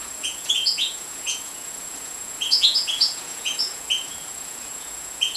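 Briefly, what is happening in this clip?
Major goldfinches calling.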